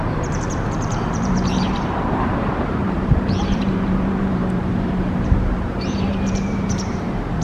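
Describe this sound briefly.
Birds chirping in short, high calls scattered throughout, over a steady background noise.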